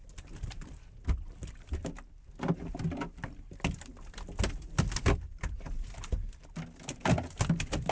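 A large conger eel thrashing on the deck of a small boat: repeated irregular knocks and slaps, thickest in the second half, with short low grunt-like sounds between them.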